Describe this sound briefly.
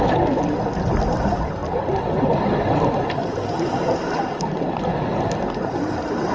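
Underwater ambience picked up by a GoPro in its housing on the seabed: a muffled rushing and gurgling of water with faint scattered clicks.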